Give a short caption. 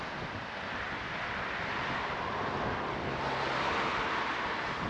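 Steady rushing of a waterfall and fast-flowing mountain creek.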